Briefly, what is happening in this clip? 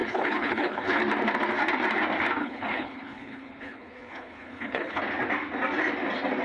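JCB crawler excavator working on rock and gravel: its engine running under the metallic clanking, squealing and scraping of steel tracks and bucket, with sharp knocks now and then.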